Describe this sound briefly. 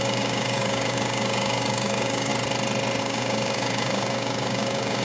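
A steady machine-like drone with a fast, even mechanical rhythm over a constant hum, running without a break.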